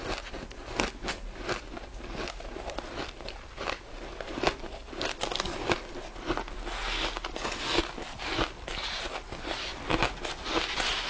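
Shaved ice being bitten and chewed, a dense run of crisp crunches. Near the end, hands scooping the loose shaved ice add a rustling hiss.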